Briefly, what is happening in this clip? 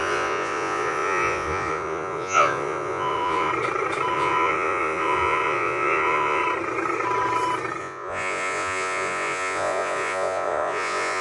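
Truck engine sound running steadily.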